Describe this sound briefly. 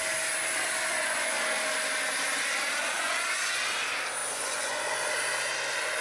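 Gas-turbine engine and rotors of a giant radio-controlled Bell 412 scale model helicopter in flight. A steady high turbine whistle sits over a dense rush of jet and rotor noise, and the tone sweeps and shifts as the helicopter moves about.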